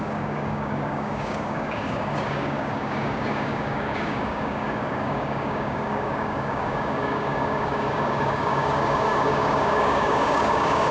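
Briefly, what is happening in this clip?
NSB Class 92 diesel multiple unit approaching along the track.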